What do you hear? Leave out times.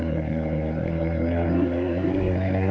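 Yamaha Vega motorcycle's single-cylinder four-stroke engine running under load, pulling uphill with a heavy load of paper aboard, its note holding steady with small rises and falls in pitch.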